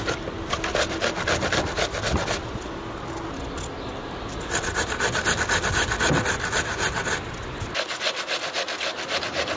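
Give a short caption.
Rapid repeated scraping strokes of food being rubbed across a hand grater, in several stretches broken by short pauses.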